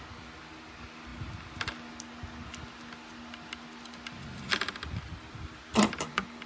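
Plastic roof trim piece being handled: scattered clicks and taps, with a cluster of sharper clacks about two thirds of the way through and the loudest one near the end, over a steady low hum.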